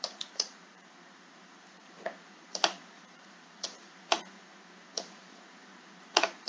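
Computer mouse clicking, about a dozen faint single and double clicks at uneven intervals while text is selected on screen.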